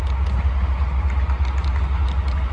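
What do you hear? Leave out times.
HO scale model train running along the layout track: a steady low rumble with scattered light clicks.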